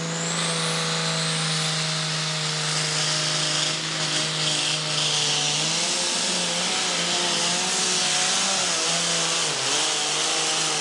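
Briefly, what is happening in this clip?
Turbocharged diesel pulling tractor at full throttle dragging a weight-transfer sled.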